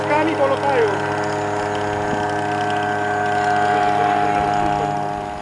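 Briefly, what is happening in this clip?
Engine of a model tow plane, rising in pitch several times as it is revved.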